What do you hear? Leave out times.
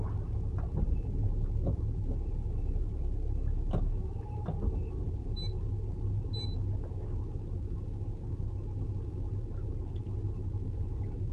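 A towboat's outboard engine running at low speed under the load of a boat on a tow line, a steady low rumble with scattered light knocks and clicks.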